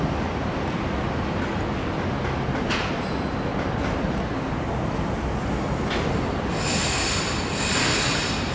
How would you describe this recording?
Sound of construction, Zoom H4n + Rode NT4